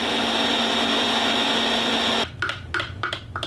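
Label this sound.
food processor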